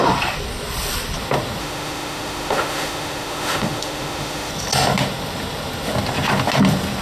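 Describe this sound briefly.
Hand-work on a leather sheath: scattered sharp clicks and taps as the leather and metal tools are handled.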